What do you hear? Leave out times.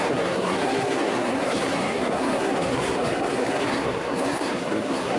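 CN freight train's autorack cars rolling steadily past: a continuous rumble of steel wheels on rail, with irregular clicks as the wheels cross rail joints.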